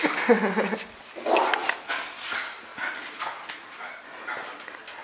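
A dog giving a short pitched whine, about a second long at the start, then a brief rustle and softer scattered noise.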